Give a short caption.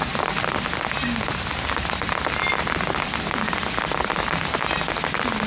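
Rain falling steadily, with many separate drops ticking on leaves and other surfaces.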